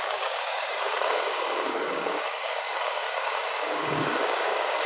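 Steady rushing wind noise buffeting the microphone as a motorbike moves along the beach.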